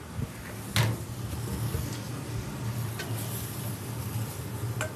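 Food sizzling on a hot steel griddle, with a sharp metallic clank about a second in and lighter clicks and scrapes of a metal spatula against the griddle and a stainless steel bowl as cherry tomatoes are taken off the heat. A steady low hum runs underneath.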